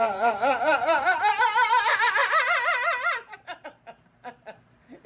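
A person laughing: a long voiced laugh whose pitch wobbles up and down about four to five times a second, breaking up about three seconds in into short, breathy laugh pulses.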